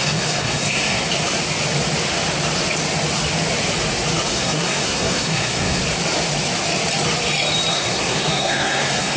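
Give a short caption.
Rainwater rushing steadily through a clogged street curb-inlet grate as it is cleared.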